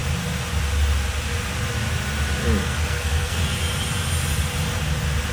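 A steady low rumble of background noise with a faint hiss over it, after a short spoken word at the start.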